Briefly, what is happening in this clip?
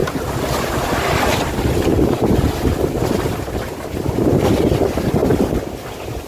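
Wind buffeting the microphone over open sea, with water washing and splashing against the hull and outriggers of a small outrigger fishing boat.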